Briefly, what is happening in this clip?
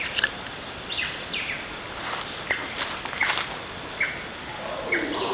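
A bird calling repeatedly in the rainforest.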